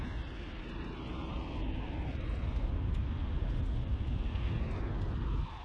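Steady rush of wind buffeting the microphone of a camera on a moving bicycle, played back at double speed.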